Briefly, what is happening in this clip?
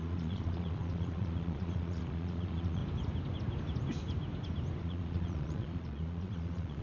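Outdoor background sound.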